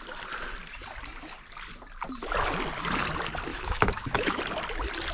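Canoe paddle strokes in calm river water, splashing and dripping as the canoe is paddled backwards, with a few sharp knocks among them.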